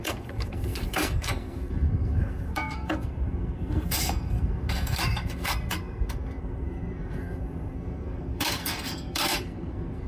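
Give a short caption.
Stainless-steel frame and folding wire legs of a Snow Peak Flat Burner clicking and clinking as they are unfolded and handled, an irregular scattering of sharp clicks and light knocks.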